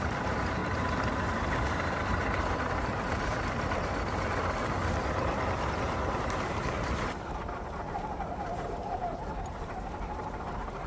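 Small RC crawler truck driving over dirt: its electric motor and gearbox whining steadily, with tyre and ground noise. The sound drops and changes abruptly about seven seconds in, after which a fainter whine wavers in pitch.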